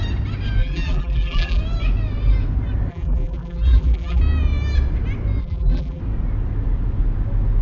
St Nicholas Cliff, Scarborough, UK - kittiwakes at the grand hotel ...
kittiwakes at the grand hotel ... kittiwake colony on the ledges and window sills at the back of the hotel ... SASS to Zoom H5 ... bird calls from herring gull ... jackdaw ... blue tit ... goldfinch ... background noise ... air conditioning ... traffic ... the scarborough cliff tramway ... voices ... a dog arrived at one point ... 20:12 two birds continue their squabble from a ledge and spiral down through the air ...
Yorkshire and the Humber, England, UK